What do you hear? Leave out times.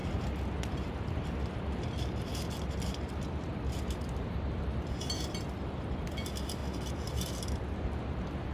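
Small shells, cooked winkles and limpets, clinking and rattling against a stainless steel cup and a rock in scattered bursts, over a steady outdoor rumble.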